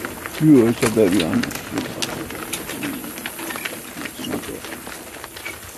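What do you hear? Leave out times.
Two-donkey cart rolling along a gravel road: a steady run of small crunches and clicks from hooves and wheels on gravel and the rattle of harness and trace chain.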